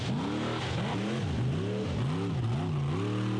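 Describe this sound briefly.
Rock bouncer buggy's engine revved hard and repeatedly as it climbs a steep dirt hill.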